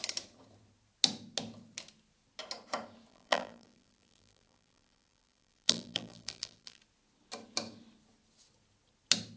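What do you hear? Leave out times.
Screws being tightened into a steel lathe bearing block with a hex-bit ratchet: short runs of light metallic clicks.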